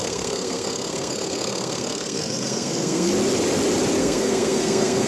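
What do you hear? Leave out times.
Mahindra Blazo BS4 truck's diesel engine running at idle.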